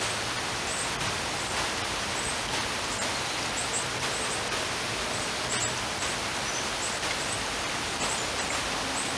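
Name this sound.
ambience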